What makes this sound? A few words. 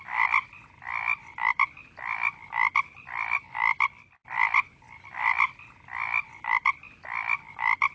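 frog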